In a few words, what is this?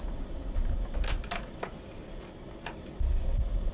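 cooking utensils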